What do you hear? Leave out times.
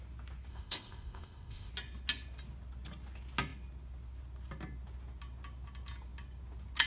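Steel carriage bolts and nuts clinking against the 1/4-inch steel frame parts of a wheel hoe as they are fitted and the nuts threaded on by hand. Scattered sharp metallic clicks.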